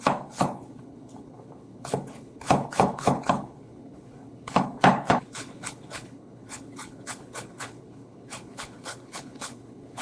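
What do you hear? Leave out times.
Kitchen knife chopping garlic cloves on a wooden cutting board.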